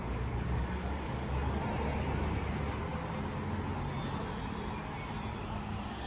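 City street traffic: the steady noise of road traffic with a motor vehicle's engine running close by, loudest a second or two in.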